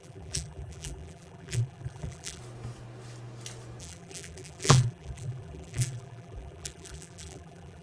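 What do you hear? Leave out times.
Trading cards in plastic sleeves and hard toploaders being handled and sorted on a table: a run of light clicks and rustles.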